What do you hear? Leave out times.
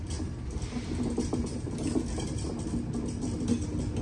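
Passenger train coaches rolling past along the platform.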